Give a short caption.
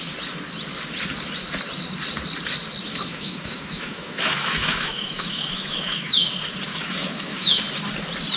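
Insects in the vegetation.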